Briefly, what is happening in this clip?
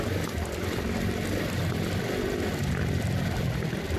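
Dirt bike engine running while riding a rocky, sandy trail, with a few short clicks and knocks from the bike over rocks.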